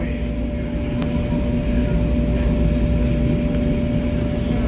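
Steady low drone of airport ramp machinery, with a constant mid-pitched whine over it and a few faint clicks.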